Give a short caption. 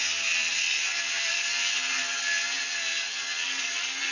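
DeWalt DCS577 FlexVolt 7-1/4-inch brushless cordless rear-handle circular saw ripping a 2x board lengthwise, blade buried in the wood.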